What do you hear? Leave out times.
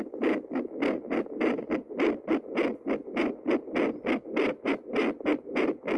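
Handheld Doppler heartbeat monitor playing pulsing blood-flow whooshes through its speaker as the probe is held on the skin.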